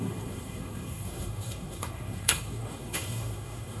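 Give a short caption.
Steady low hum of kitchen room tone, with a few light clicks of cake-decorating tools being handled.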